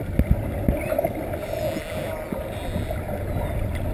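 Underwater sound from a camera held below the surface: a steady low rumble of moving water, with three sharp knocks in the first second.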